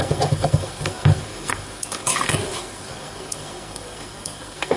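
Scattered small clicks and taps of fingers pressing plastic and metal parts and flex-cable connectors into place inside a Samsung Galaxy S8+ phone frame, the sharpest click a little over a second in.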